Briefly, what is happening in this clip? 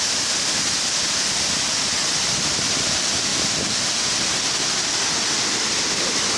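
Steady rushing noise of rain and running water.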